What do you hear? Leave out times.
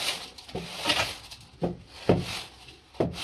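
A straightedge scraped back and forth across a damp mortar bed, screeding it level for floor tiles.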